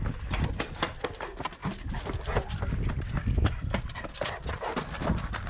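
Quick, heavy footfalls of a Newfoundland dog running at full speed over concrete and gravel, mixed with a person's running steps, over a low rumble of movement.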